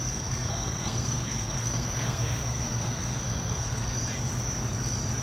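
A steady, high-pitched chorus of insects trilling, with a low steady hum beneath it.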